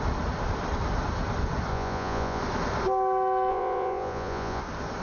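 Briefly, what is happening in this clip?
A State Railway of Thailand diesel railcar stands with its engines running, a steady low rumble.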